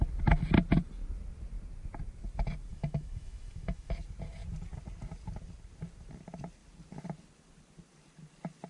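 Wooden canoe being paddled: irregular knocks of the paddles against the hull and splashes of the blades in the water, over a low rumble on the microphone that is loudest at the start and dies away about three-quarters of the way through.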